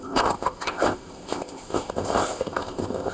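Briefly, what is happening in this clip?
Small cardboard boxes and packaging being handled.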